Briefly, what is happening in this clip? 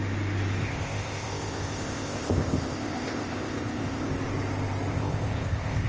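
Massey Ferguson 6480 tractor engine running steadily under load, heard from inside the cab while pulling a Lely Terra power harrow through peat.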